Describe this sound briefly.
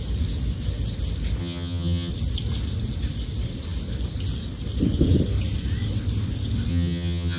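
Repeated short, high, pulsed chirps, about twenty of them at uneven intervals, from a small animal in the field, over a steady low rumble.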